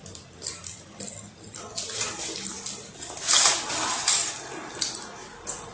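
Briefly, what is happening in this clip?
Close mouth sounds of someone biting into and chewing a shawarma wrap: soft wet clicks and smacks.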